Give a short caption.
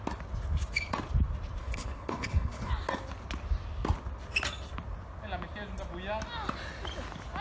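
Tennis balls being struck by rackets and bouncing on a hard court in a groundstroke rally.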